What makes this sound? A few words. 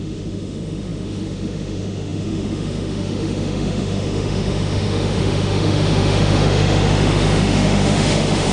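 tractor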